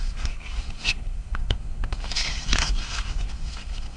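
Cardstock rustling and scraping as it is handled against a paper punch: a handful of short papery scrapes, with a longer pair of them in the middle.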